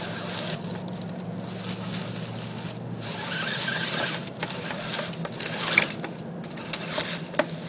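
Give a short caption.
Axial SCX10 radio-controlled crawler creeping up a slope of dry leaves.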